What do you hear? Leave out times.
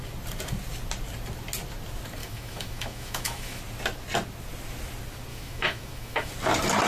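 Plastic clicks and rattles as a Canon PIXMA MP-series printer is taken apart by hand, its ribbon cables and control-panel parts pulled free.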